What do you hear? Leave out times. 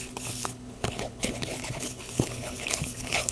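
Close-up ASMR handling of a deck of playing cards: irregular soft clicks, taps and crackles, at no steady rhythm, over a faint steady hum.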